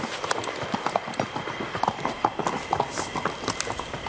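Footsteps of several people walking quickly on a hard stone floor. They come as a dense, irregular run of sharp overlapping steps.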